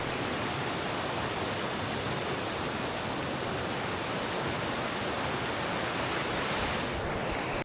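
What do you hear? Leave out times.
Waterfall cascading over boulders, heard close up as a steady, loud rush of whitewater.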